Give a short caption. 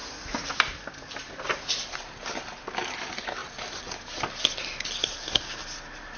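Handling noise of small beauty-sample packaging: a folded paper sample card rustling and crinkling, with scattered light clicks and taps of small items being picked up and put down.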